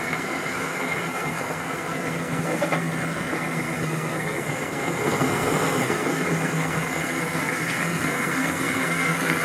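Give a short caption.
Model railway locomotives running on the layout: small electric motors whirring and wheels clicking and rattling over the track, steady throughout.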